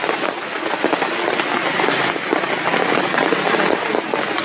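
Rain pattering on wet ground and leaves: a steady hiss with many irregular drop ticks.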